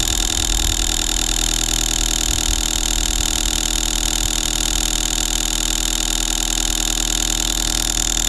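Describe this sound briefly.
Model Froment electromagnetic engine running steadily: a rapid, even ticking from its revolving armature and contacts, over a steady hum of several fixed tones.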